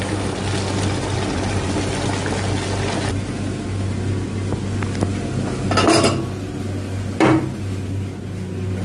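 Chicken and potato curry cooking in a steel wok on a gas stove, a steady sizzle over a low hum; the sizzle quietens about three and a half seconds in, once the wok is lidded. Two sharp metal clanks of pots and utensils follow a few seconds later.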